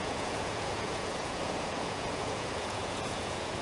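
Steady rain falling, an even hiss with no separate drops or knocks standing out.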